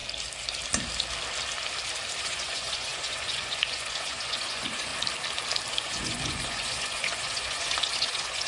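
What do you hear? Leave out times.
Chunks of raw meat sizzling in hot fat in a pot, a steady crackling hiss.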